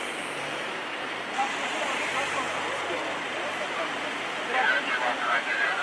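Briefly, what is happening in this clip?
Street traffic noise with vehicle engines running close by and people talking in the background.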